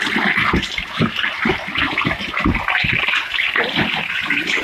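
A mass of live fish writhing in a wet plastic tarp: irregular wet slaps and splashes as their bodies flap against each other and the plastic, over a steady watery squelching.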